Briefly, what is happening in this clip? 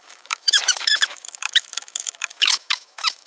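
Socket ratchet clicking in irregular runs, with squeaks, as bolts are worked up into a car's underside to fit a jacking rail.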